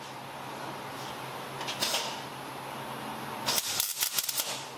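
Hand work on a race car's steel header pipes under the chassis tubing: a quick, irregular run of sharp clicks a little past three and a half seconds in, over a steady low hum.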